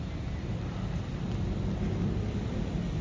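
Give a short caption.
Street traffic rumbling steadily.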